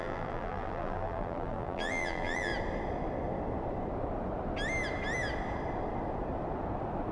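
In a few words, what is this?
bird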